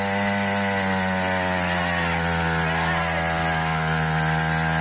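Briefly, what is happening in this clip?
Motorized bicycle's two-stroke kit engine held at full revs in a burnout, spinning the rear tyre against the asphalt.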